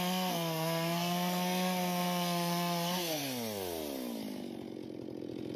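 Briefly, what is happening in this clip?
Stihl MS 441 C-M Magnum two-stroke chainsaw bucking firewood logs. The saw runs in the cut.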